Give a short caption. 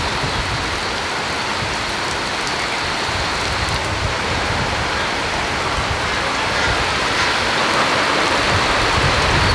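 Steady rain falling, an even hiss of water.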